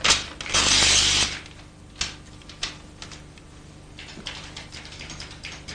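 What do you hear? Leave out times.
Office machine sounds from a dot-matrix printer and computer keyboards.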